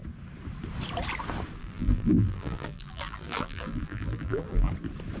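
A hooked fish splashing and thrashing at the water's surface as it is hand-lined to a landing net, with irregular splashes and knocks and one louder knock about two seconds in.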